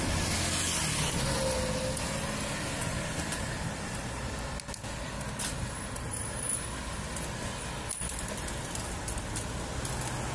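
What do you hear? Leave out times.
Road traffic: car and other motor-vehicle engines running.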